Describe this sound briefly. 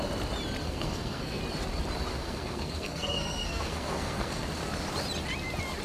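Night-time outdoor ambience: a steady high insect trill over a low rumble, with a few short chirps scattered through.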